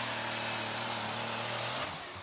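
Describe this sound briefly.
Super stock pulling tractor's turbocharged diesel engine running loud and hard through a pull, its pitch wavering slightly.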